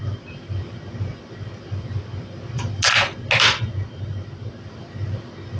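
A thin clear plastic food tray of lardons crackling twice in quick succession about three seconds in, as it is gripped and tilted while the lardons are picked out.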